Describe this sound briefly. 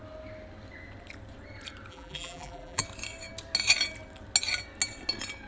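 A metal spoon and fork clinking and scraping against ceramic plates while eating.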